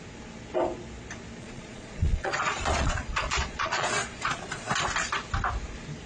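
Handfuls of chopped raw collard greens being scooped out of a disposable aluminium foil pan and dropped into a stainless steel pot: leafy rustling mixed with the crinkle of the thin foil pan. A single knock comes about a second in, then a dense run of rustling from about two seconds in until shortly before the end.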